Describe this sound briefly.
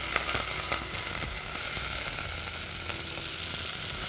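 Chicken breast pieces sizzling in hot oil in a pot as they brown, a steady frying hiss. A few light clicks of metal tongs turning the pieces.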